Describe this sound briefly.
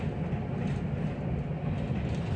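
Inside a Solaris Urbino 12 city bus under way: steady engine and drivetrain running with road rumble and a slowly shifting whine.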